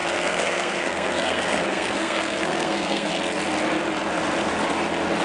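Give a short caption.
A pack of late model stock cars racing around a short oval, their V8 engines running together in a loud, steady drone.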